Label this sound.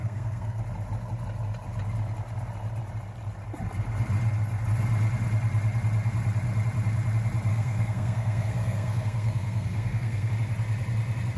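car engine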